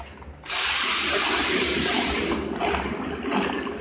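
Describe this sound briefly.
Label die-cutting machine running.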